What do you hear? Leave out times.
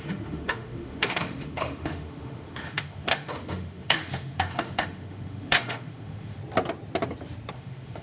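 A socket wrench and metal engine parts clicking and clinking irregularly as bolts are worked loose, some clicks coming in quick runs, over a steady low hum.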